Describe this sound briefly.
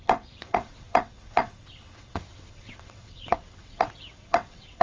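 Wood being carved by hand with a blade.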